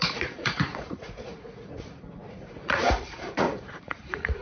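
Cat chewing dry kibble off the floor: scattered sharp crunches, with a louder knock about two and a half seconds in.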